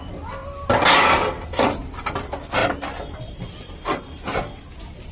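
Thin sheet-metal battery tray clattering and knocking as it is pressed and handled by hand, with one loud rattle about half a second in followed by a few sharper knocks.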